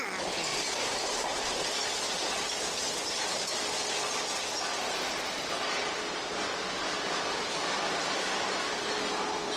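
Iron ore crushing and screening plant running: loud, continuous machinery noise with a dense clatter of ore and a steady hum underneath.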